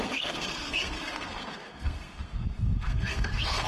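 Brushless motor of a Remo Hobby 1035 1/10-scale RC monster truck running on a 3S battery, whining in short rising sweeps as it accelerates hard, twice near the start and again near the end, over a low rumble.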